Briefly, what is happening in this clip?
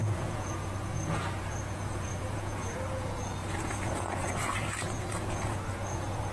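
Pages of an encyclopedia being turned and the book handled.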